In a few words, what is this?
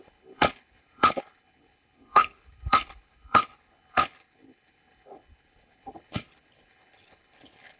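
bamboo knocking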